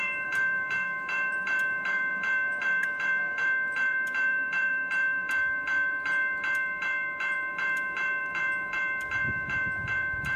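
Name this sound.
crossing bell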